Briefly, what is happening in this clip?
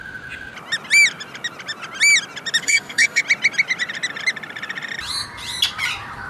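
A string of different bird sounds cut together.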